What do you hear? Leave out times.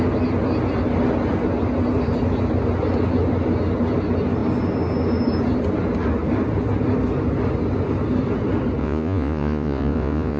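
MTR Island Line M-train running through a tunnel at steady speed, heard from inside the car: a loud, steady rumble of wheels on rails with a constant low hum.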